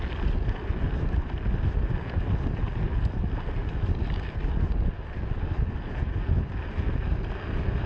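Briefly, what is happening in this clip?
Loud, steady wind rumble buffeting a GoPro's microphone during a fast mountain-bike descent, over the rolling noise of a Trek 4500's tyres on a dirt and gravel road, with scattered small clicks and rattles.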